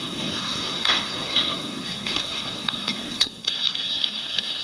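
Scattered light clicks, taps and rustling close to the microphone, with the sharpest click about three and a half seconds in; a faint, thin high tone holds steady after it.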